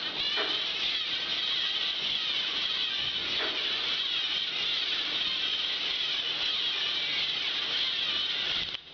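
LEGO Mindstorms NXT humanoid robot's electric servo motors whirring steadily as it walks, cutting off suddenly near the end.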